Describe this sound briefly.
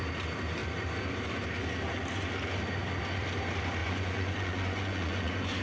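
MEI-15 class diesel-electric locomotive passing on station tracks: its diesel engine drones with a strong steady low hum over wheel and rail noise.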